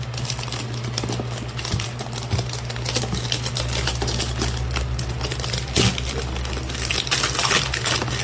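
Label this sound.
plastic wrap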